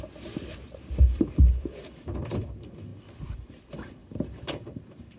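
Two heavy low thumps about one and a half seconds in, followed by scattered light knocks and clicks: a person moving off from the camera after setting it down.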